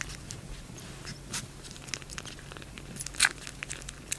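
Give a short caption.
A tiny newborn kitten purring steadily and faintly.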